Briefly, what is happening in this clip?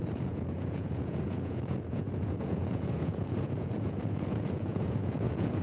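Honda Gold Wing Tour cruising at highway speed: a steady rush of wind on the microphone over the low, even drone of its flat-six engine.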